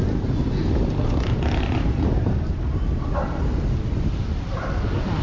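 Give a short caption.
Wind buffeting the microphone, a steady heavy low rumble, with faint voices of passers-by underneath.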